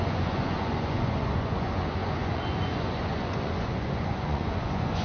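Diesel train approaching, its engine running with a steady low rumble.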